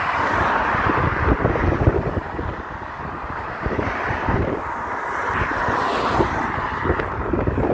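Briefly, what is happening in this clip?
Wind buffeting the phone's microphone in uneven gusts, over a steady hiss of traffic.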